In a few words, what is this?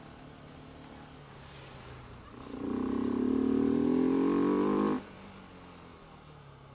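motorcycle engine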